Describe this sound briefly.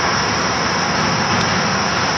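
Steady chorus of field crickets, one continuous high-pitched trill without a break, over a steady low background noise.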